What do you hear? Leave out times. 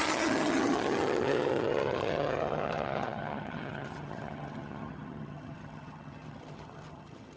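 Military jet engines at takeoff power.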